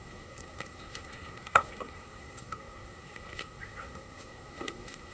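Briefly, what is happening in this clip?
Metal spoon clinking and scraping against a steel mixing bowl and a glass serving bowl as a wet, saucy mixture is spooned out, with scattered light clicks.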